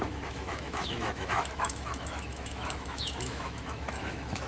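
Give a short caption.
Great Danes playing and tugging at a stick, making dog sounds and scuffling, over a steady low hum. Short high falling chirps come through several times.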